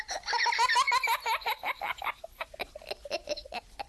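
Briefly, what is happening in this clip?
A young child laughing in long, wavering peals, with bursts of vocalizing and some speech in between.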